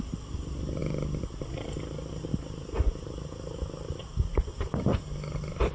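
Domestic cat purring, a faint steady low rumble, with a few brief knocks in the second half.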